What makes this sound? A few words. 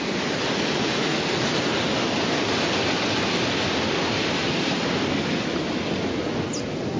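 dog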